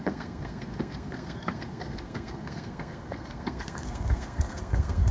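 Sneakers landing and scuffing on a concrete sidewalk in a quick, irregular rhythm of light taps as a person hops and twists through a ladder drill, louder near the end.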